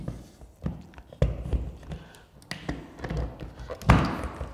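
Short knocks and clicks of a Legrand electrical wall socket being handled and pressed by hand into its flush wall box. The loudest knock comes about four seconds in.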